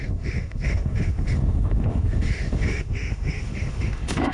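Geese honking in a steady string, about two to three honks a second, over a low wind rumble on the microphone. A few sharp knocks sound near the end.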